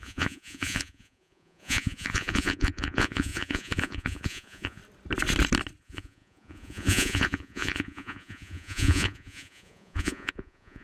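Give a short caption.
Scraping, rubbing and knocking from a GoPro camera strapped to a dog's back in a harness as the dog moves and rolls about, the housing and mount rubbing against fur and surfaces. It comes in uneven bursts of crackly clicks, with two short lulls.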